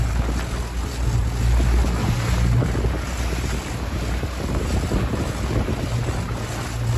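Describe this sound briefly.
Mercury outboard motor running steadily as the boat moves under way, its low hum under the rush of wake water, with wind buffeting the microphone.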